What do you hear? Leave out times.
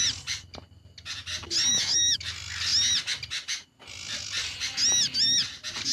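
Bird-lure recording of several small garden birds calling at once, among them the agitated calls of sooty-headed bulbuls and prinia calls. The calls are many quick, high, arched chirps in close overlapping series.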